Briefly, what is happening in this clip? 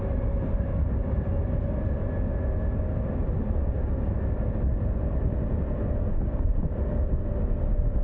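Train running along the track.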